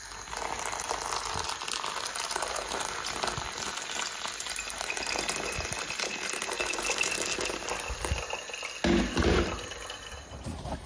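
Hot water poured from a kettle onto ground coffee in a paper-filtered pour-over cone, a steady trickling splash of liquid. Two loud knocks near the end.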